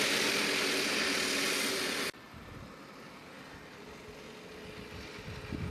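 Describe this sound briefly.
3D-printed radio-controlled model T-34 tank running through tall grass, a steady motorised drone that grows louder as the tank comes close.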